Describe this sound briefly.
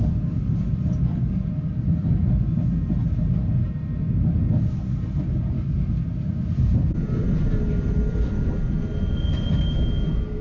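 Narrow-gauge electric railcar running at speed, heard from inside the car: a steady low rumble of wheels on the track.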